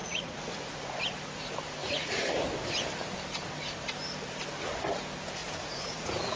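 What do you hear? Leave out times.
Wild birds calling in short, scattered chirps.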